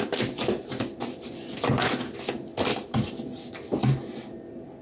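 A deck of tarot cards being shuffled and handled: quick, irregular soft clicks and flicks of card on card, with a few louder taps about two, three and four seconds in.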